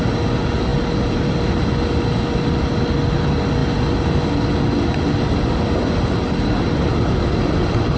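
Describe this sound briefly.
Diesel locomotive approaching slowly, a steady low rumble with a thin, steady hum running through it.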